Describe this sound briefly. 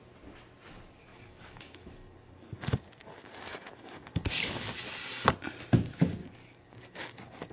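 Scattered knocks and clatters of kitchen work.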